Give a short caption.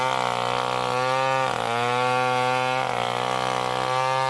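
STIHL gasoline chainsaw running at high revs while ripping lengthwise through a coconut log. The engine pitch dips and recovers again and again as the chain bites into the wood.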